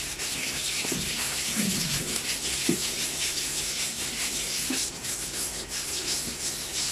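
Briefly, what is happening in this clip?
Fingers rubbing a homemade sugar scrub over wet facial skin: a faint, steady scratchy rubbing.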